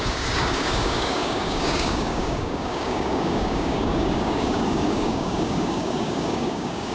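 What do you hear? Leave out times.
Sea surf breaking and washing over a rocky shore, with strong wind buffeting the microphone in a steady low rumble.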